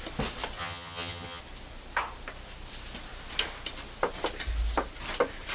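Scattered light clicks and taps of a computer keyboard and mouse, about fifteen at an uneven pace.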